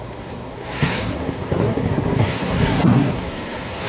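Clothing and sofa upholstery rustling as a person shifts and gets up from a sofa, with a soft thump about three seconds in.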